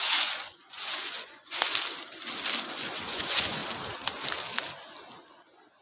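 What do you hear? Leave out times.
Crunching and rustling of dry leaves and brush, underfoot and against the body, as someone pushes along an overgrown footpath in uneven bursts.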